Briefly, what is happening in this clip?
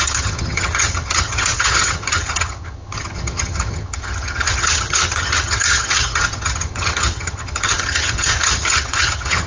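Plastic 3x3 Rubik's cube being turned by hand: faint, quick clicking of the layers in irregular runs.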